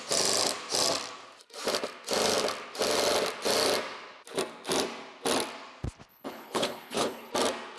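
Cordless drill-driver running in many short stop-start bursts, driving screws through a thin board into a wooden tabletop. The bursts come quicker in the second half.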